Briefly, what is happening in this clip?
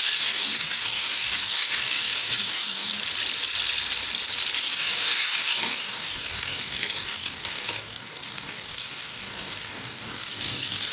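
Battered banana fritters deep-frying in hot oil in a pan.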